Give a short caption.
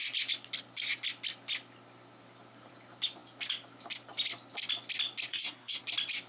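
Java sparrow chicks giving begging calls at feeding time: a fast, continuous run of short high chirps.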